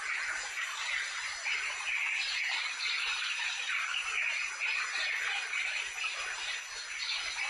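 A large crowd applauding, heard faintly as a steady, even clatter of many hands clapping.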